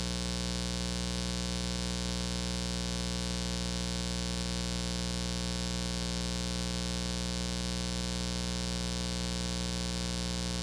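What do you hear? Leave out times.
Steady electrical mains hum, a loud buzz with many overtones at an unchanging level, in the audio feed.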